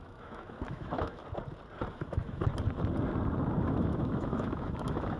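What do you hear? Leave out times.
Full-suspension mountain bike running fast down a dry dirt singletrack: steady tyre and rushing noise, with the chain and frame rattling and knocking over bumps.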